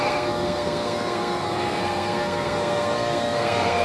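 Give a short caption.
Motor of a radio-controlled Cessna 182 model airplane in flight, a steady drone of several tones that drift slightly in pitch as the plane moves.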